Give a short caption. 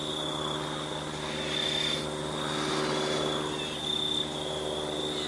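A steady, low, engine-like drone holding one pitch.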